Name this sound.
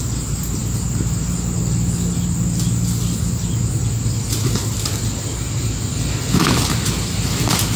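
bird wings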